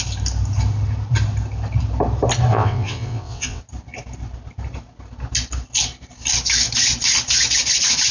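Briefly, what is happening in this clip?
A person chewing seasoned potato wedges close to the microphone: soft wet mouth sounds.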